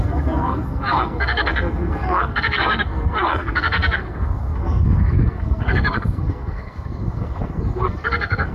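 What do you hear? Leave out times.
A chorus of pond frogs croaking. Short croaks, each a quick run of pulses, follow one another and overlap without a break, with a low rumble underneath.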